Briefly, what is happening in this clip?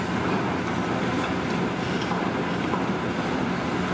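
Hitachi ZX690LCH-6 hydraulic excavator working: its diesel engine running steadily under load as it digs and swings.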